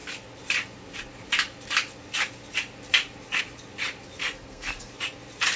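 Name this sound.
pepper grinder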